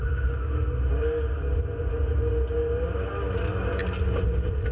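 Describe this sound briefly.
Renault Clio Sport 182's 2.0-litre four-cylinder engine heard from inside the cabin, driven hard: it revs up and drops back again and again as it goes through the gears.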